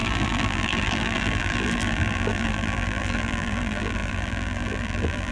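Farm tractor engine running steadily while pulling a crimper-roller through cereal rye, growing slowly fainter as it moves away.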